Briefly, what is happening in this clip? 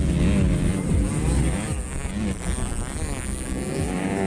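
Several modified underbone-class grasstrack motorcycles racing on a dirt track, their engines revving, the pitch rising and falling as the riders accelerate and back off.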